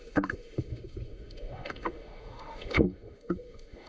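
Muffled water sloshing and gurgling picked up by a camera held underwater while snorkelling, with a few irregular knocks and clunks, the loudest about three seconds in.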